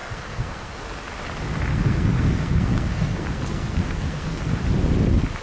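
Wind buffeting the microphone of a camera on a moving bicycle: a low, uneven rumble that starts about one and a half seconds in and cuts off suddenly at the end.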